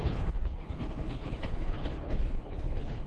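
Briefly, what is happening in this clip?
A Toyama Chiho Railway electric train passing close by: a rumble builds up, the wheels click over rail joints, and a steady whine drops slightly in pitch as it goes past.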